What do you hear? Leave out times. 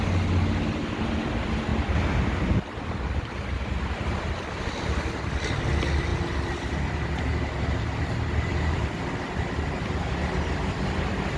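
Steady noise of busy city road traffic, with a low engine rumble from passing vehicles.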